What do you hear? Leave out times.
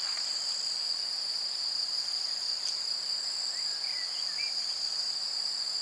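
A steady, high-pitched insect chorus.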